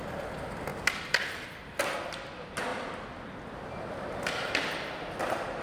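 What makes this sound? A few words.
skateboard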